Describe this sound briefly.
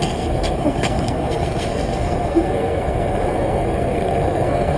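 A small RC tugboat's motor and drivetrain running steadily under way, heard from on board the boat, with a few small clicks.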